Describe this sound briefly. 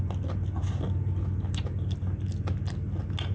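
Close-up chewing and biting of fried breaded chicken nuggets with cheese sauce: crunches and wet mouth clicks at irregular moments, over a steady low hum.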